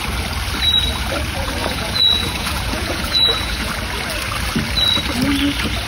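Water trickling steadily from a small waterfall into a garden pond, with faint voices in the background.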